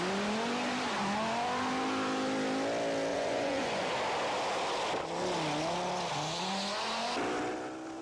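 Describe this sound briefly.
Rally cars driven flat out, several in turn, their engines revving hard with the pitch climbing and dropping again and again through gear changes.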